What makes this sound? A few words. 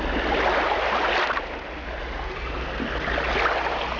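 lake waves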